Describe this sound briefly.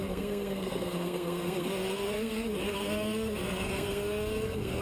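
KZ2 kart's 125cc two-stroke single-cylinder engine running at racing speed, its note rising and falling with the throttle.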